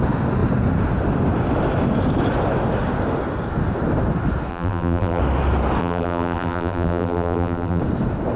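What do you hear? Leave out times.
Strong headwind buffeting the microphone of a camera on a moving bicycle: a steady, loud rush of wind noise, heaviest in the low end.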